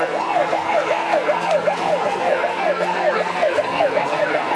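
Fireboat siren in fast yelp mode, its pitch sweeping rapidly up and down about four times a second, over a steady low hum.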